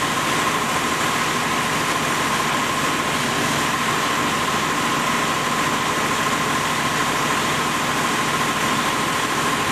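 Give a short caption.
A fire engine's engine running steadily to drive its pump: a constant drone with a steady high whine, mixed with the hiss of water from the hose nozzle playing on the burning car.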